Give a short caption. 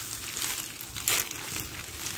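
Aluminium foil parcels of chicken kebabs crinkling as they are handled and turned on a campfire.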